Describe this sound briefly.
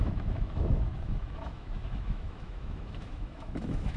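Wind buffeting the microphone of a camera riding along a rough gravel track, a steady rumbling noise with no clear engine note.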